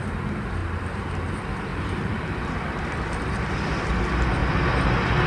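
Freightliner Class 66 diesel locomotive with its two-stroke V12 engine approaching on the through line, its rumble growing steadily louder as it nears.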